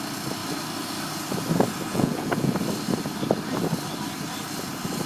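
Heavy-equipment engine running steadily while a precast concrete manhole section is lowered onto a storm sewer pipe. A run of knocks and scrapes comes from about a second and a half to three and a half seconds in as the section is guided into place.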